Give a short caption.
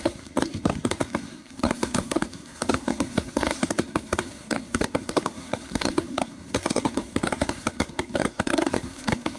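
Fireworks finale barrage.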